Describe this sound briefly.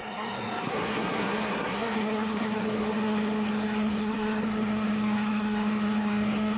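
Orion VII CNG city bus with a Detroit Diesel Series 50G natural-gas engine idling at a stop.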